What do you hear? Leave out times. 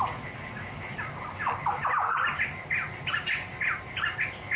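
Recorded Australian bush ambience: birds calling.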